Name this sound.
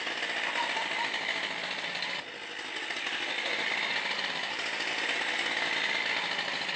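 scooter engine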